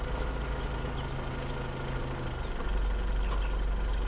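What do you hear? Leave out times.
Vehicle engine running steadily while driving along a dirt road, its low drone shifting a few times as the engine load or speed changes. Faint bird chirps sound over it.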